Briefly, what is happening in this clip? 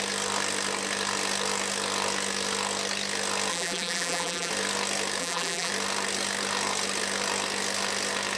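Mechammer MarkII electric planishing hammer speeding up with a rising whine.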